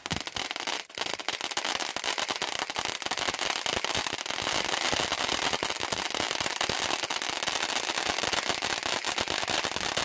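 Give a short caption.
Two Keystone firework fountains burning, a steady hiss as they spray sparks.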